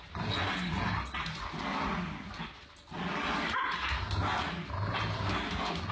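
Dogs growling in rough, on-and-off bouts while playing tug-of-war over a rope toy, with a short sharp bark about three and a half seconds in.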